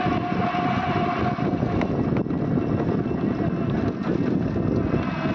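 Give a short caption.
Wind rushing and buffeting on the microphone of a moving bicycle, loud and uneven.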